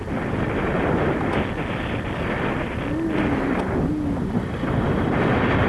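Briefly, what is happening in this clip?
Wind rushing over the camera microphone of a paraglider in flight, gusting unevenly.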